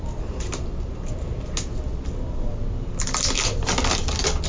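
Plastic wrap being cut with scissors and pulled off a small cosmetic tube: a few scattered snips and crinkles at first, then a dense run of crackling crinkles from about two and a half seconds in, with one sharp click near the end.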